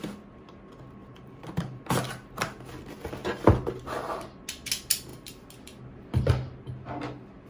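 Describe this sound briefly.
A corrugated cardboard mailer box being handled: irregular knocks, taps and scrapes of cardboard as it is turned over, its flaps opened and folded, and it is set down on the desk.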